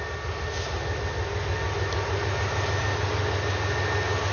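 Underfloor diesel engines of a JR West KiHa 189 diesel railcar idling while the car stands at the platform: a steady low rumble with a thin steady tone above it.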